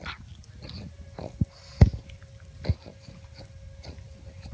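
A pug gnawing and chewing a hard chew treat: irregular crunching bites and teeth clicks, the loudest about two seconds in.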